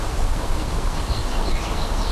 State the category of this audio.
Soundscapes > Urban